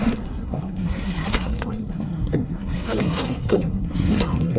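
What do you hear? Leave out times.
Small waves lapping and slapping irregularly against the hull of a small fishing boat, over a low steady hum.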